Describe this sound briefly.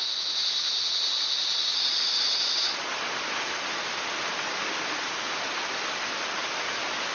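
Crickets trill in a steady, high-pitched chorus over the even hiss of falling rain.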